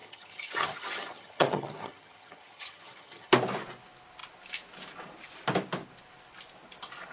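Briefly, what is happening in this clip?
Water splashing and dripping in a utility sink as a wet Westie puppy is scrubbed by hand. It comes in short irregular bursts, with a few sharp sudden ones.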